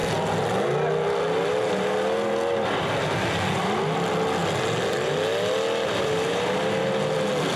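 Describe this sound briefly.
Demolition derby cars' engines revving, the pitch climbing and falling again and again as the cars back up and lunge at each other.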